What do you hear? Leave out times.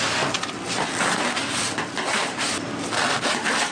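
Crunching and scraping of a knife sawing through the crisp, crumb-coated crust of fried sandwiches on a metal tray, with many short crackling clicks.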